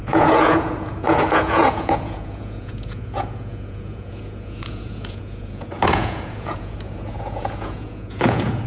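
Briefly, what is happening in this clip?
Kitchen knife cutting oyster mushrooms on a plastic cutting board.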